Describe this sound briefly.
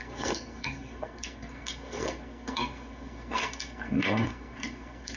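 Chopsticks and a spoon clicking against a black soup pot and plates in scattered light taps while eating.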